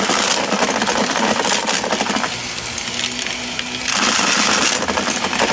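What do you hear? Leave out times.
Shark upright vacuum cleaner running over shag carpet.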